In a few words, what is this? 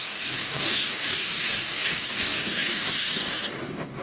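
steam locomotive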